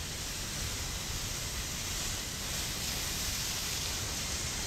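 Ocean surf breaking and washing over shoreline rocks: a steady hiss of foaming whitewater that grows a little louder about two seconds in.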